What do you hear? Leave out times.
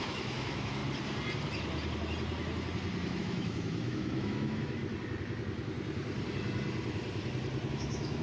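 A motorcycle engine idling close by with a steady rapid putter, while street traffic passes: motorbikes, vans and a jeepney going by.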